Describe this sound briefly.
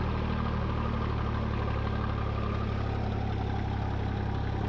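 IMT 533 tractor's three-cylinder diesel engine idling steadily on freshly overhauled injectors.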